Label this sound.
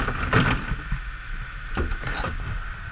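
winch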